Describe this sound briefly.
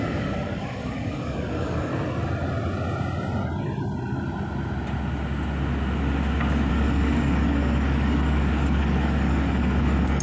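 Kobelco SK200 hydraulic excavator's diesel engine running while it digs soil.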